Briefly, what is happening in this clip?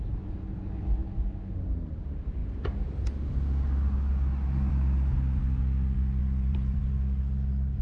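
Road traffic heard from a moving bicycle over a steady low rumble.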